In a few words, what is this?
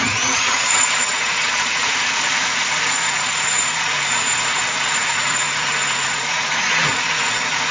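blender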